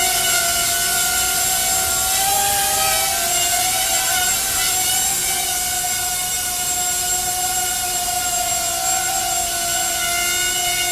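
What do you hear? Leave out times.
Hubsan H107D micro quadcopter hovering, its four small coreless motors and propellers giving a steady high whine.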